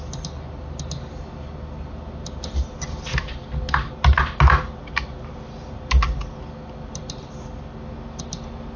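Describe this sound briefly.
Computer keyboard keys and mouse clicks, scattered and sparse.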